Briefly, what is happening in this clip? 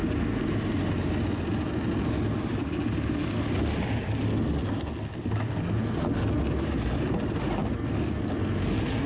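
Home-built electric snowmobile under way on a snow trail: a steady running noise from the track and drivetrain.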